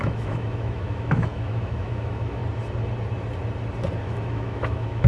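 Light clicks and taps of small metal reel parts and screws being handled on a wooden workbench, over a steady low hum. A louder dull knock comes near the end.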